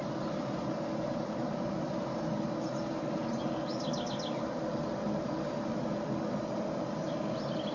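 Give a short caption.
Industrial extractor fan of a potato chip factory running steadily, a droning hum over a rush of air.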